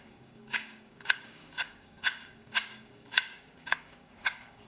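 Chef's knife dicing carrot on a plastic cutting board: a steady run of about ten sharp chops, roughly two a second.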